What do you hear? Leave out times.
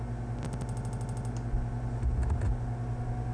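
Computer keyboard and mouse clicks over a steady low hum.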